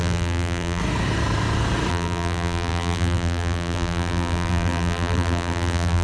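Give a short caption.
Motorcycle running along a road, a steady low engine rumble mixed with wind and road noise on the microphone.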